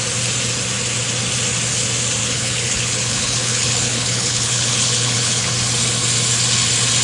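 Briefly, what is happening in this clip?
A steady, unchanging low motor hum under an even hiss.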